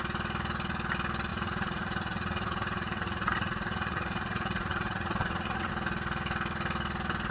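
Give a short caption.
Outrigger fishing boat's engine running steadily at an even speed, with a few faint knocks over it.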